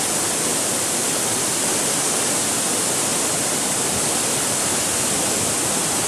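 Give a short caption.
Steady, loud rush of the Minoo Falls waterfall, water pouring down a rock face and splashing into the pool below, even and unbroken throughout.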